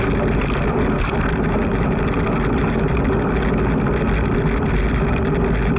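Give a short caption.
Wind and road noise on a moving bicycle's camera: a steady loud rush with a low hum from the tyres on tarmac.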